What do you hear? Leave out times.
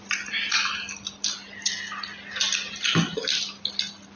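Person chewing a mouthful of rice and curry close to a collar microphone.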